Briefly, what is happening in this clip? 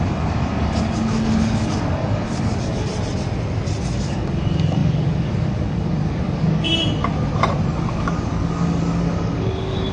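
Steady road-traffic and workshop background noise.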